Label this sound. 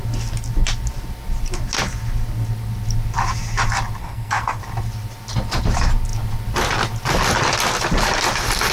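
paper packaging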